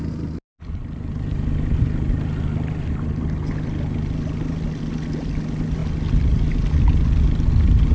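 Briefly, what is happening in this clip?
Boat's outboard motor running steadily at trolling speed.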